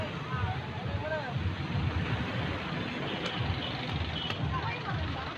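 Street traffic: vehicle engines running close by in a steady rumble, with snatches of people's voices.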